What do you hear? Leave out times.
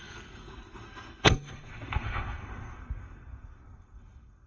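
Firework mortar shot: the burning fuse hisses.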